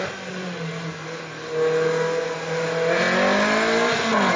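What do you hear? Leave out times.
Volkswagen Lupo slalom race car's engine revving hard.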